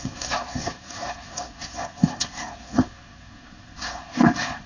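Paper pages of a book being turned by hand: soft rustling with a few sharper page flicks, the loudest about four and a half seconds in.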